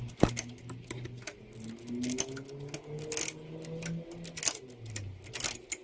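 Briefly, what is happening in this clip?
Many small metallic clicks and ticks as a two-prong transfer tool lifts stitches and sets them onto the metal needles of a domestic knitting machine. The carriage is run across the needle bed in three loud rushing passes.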